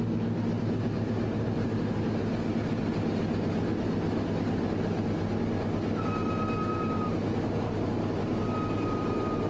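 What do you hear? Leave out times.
Four Pratt & Whitney R-1830 radial engines of a B-24 Liberator, heard from inside the fuselage as the bomber moves on the ground.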